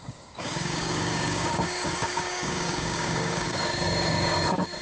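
Cordless drill spinning a wire wheel brush against the thermostat housing's gasket face, scrubbing the old sealing surface clean. It starts about half a second in, runs steadily for about four seconds, stops, then gives a short second burst near the end.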